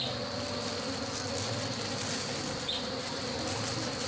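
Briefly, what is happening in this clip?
A cluster of honeybees buzzing steadily as they are handled and scooped into a log hive.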